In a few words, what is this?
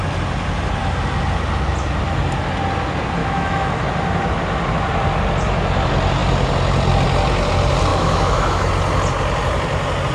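road traffic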